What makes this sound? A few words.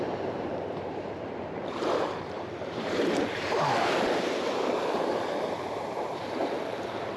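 ocean waves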